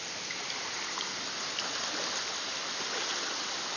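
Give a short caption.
Rushing river running high after rain, its water flowing fast over rocks in a steady, even rush.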